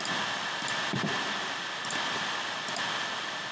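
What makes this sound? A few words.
computer click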